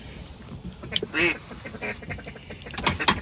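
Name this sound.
duck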